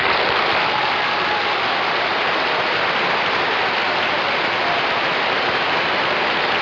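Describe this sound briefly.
Studio audience applauding a guest's entrance.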